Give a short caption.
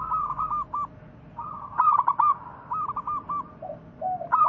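Zebra dove (perkutut) cooing.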